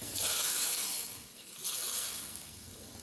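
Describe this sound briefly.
Metal ladle scraping and knocking against a metal kadai and pot as fried onion tempering is added to boiling lentil dal and stirred in.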